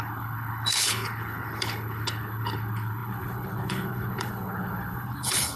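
Cordless impact driver and its long screw handled against a wooden board, not running: small clicks and two sharp knocks, one about a second in and one near the end, over a steady low hum.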